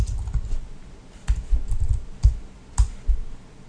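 Typing on a computer keyboard: irregular quick runs of key clicks and thumps.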